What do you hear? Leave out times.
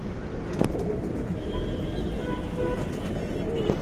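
Several domestic pigeons cooing in a cage, the coos overlapping and repeating.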